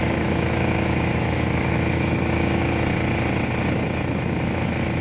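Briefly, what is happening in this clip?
Bruce SGV-400 vibratory pile hammer running steadily as it vibrates a steel sheet pile into the ground: a loud, constant mechanical drone with a strong low hum.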